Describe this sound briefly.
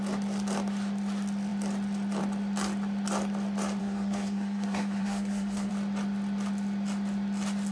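A knife sawing through a crusty loaf on a wooden board, the crust crackling and scraping with each stroke.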